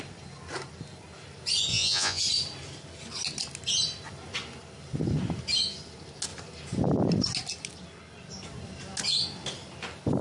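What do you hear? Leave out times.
Small birds chirping now and then, mixed with scattered sharp clicks and a few dull knocks from desoldering work on a circuit board with a soldering iron and a desoldering pump.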